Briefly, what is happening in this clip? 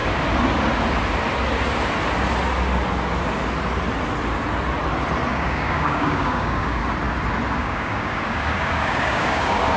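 Steady road traffic on a busy multi-lane city street: cars passing, engines and tyres making a continuous rumble and hiss.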